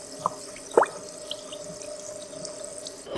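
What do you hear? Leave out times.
Whetstones being put into a plastic tub of water to soak: sharp knocks and splashes of the stones going into the water.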